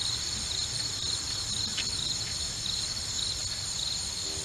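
Insects chirping in a steady high-pitched chorus, over a low rumble.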